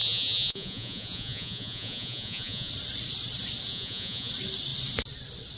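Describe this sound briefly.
Summer insect chorus.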